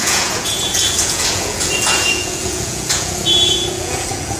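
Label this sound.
demolition excavator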